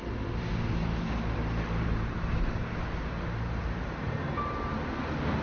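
Road traffic noise, a vehicle passing, swelling through the middle, over steady low sustained tones.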